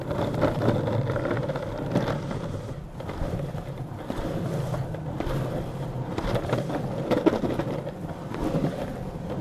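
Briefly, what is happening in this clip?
Longboard wheels rolling over asphalt and concrete paving with a steady rumble, broken now and then by a sharp clack.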